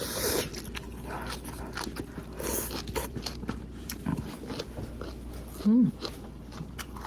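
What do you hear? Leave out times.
A person chewing food close to the microphone: a steady run of small wet mouth clicks.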